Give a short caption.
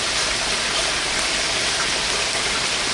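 Waterfall rushing steadily: an even, continuous splashing hiss of falling water.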